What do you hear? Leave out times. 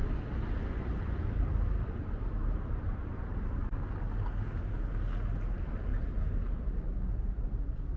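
Steady road traffic noise along a wide city avenue, with low wind rumble on the microphone.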